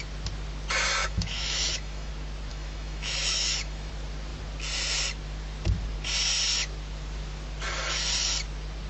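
Barn owl chicks giving their hissing food-begging calls, each a breathy hiss of about half a second, repeated about every second and a half. A single low thump sounds about two thirds of the way through.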